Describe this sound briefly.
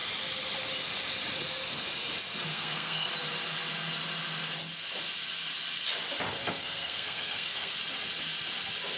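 Steady hiss of steam escaping from a standing GWR Modified Hall class 4-6-0 steam locomotive, with a few light knocks.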